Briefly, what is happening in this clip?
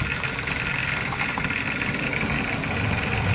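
Model railway locomotive running along the track.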